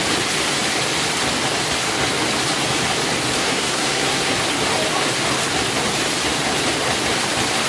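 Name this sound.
waterfall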